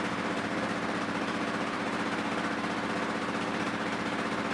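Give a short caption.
Yamaha Raptor 700R's single-cylinder four-stroke engine idling through an aftermarket exhaust: a loud, fast, even run of exhaust pulses.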